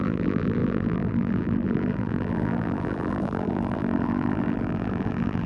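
Hobby stock race car engines running hard around a dirt oval track, a loud, steady engine drone.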